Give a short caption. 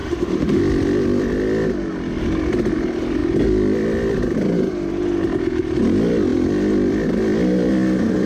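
Dirt bike engine pulling along a twisting trail, its revs rising and falling constantly as the throttle is worked on and off.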